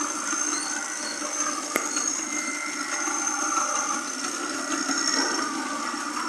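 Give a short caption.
Model train, a model GWR King class locomotive hauling its coaches, running fast along the layout's track: a steady whirr and high whine from the motor and wheels that fades as it moves away.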